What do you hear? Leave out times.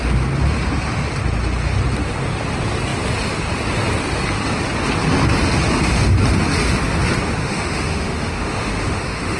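Small sea waves washing against shoreline rocks in a steady hiss that swells and ebbs a few times.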